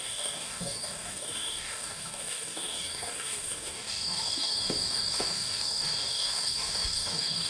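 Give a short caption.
Insects calling.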